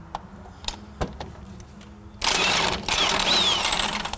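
A few light metal clicks, then a power impact wrench running loudly in two bursts with a short break between, spinning out the 21 mm bolt at the driver's-side end of the track bar.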